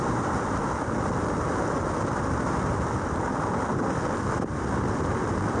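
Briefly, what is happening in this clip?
Strong wind.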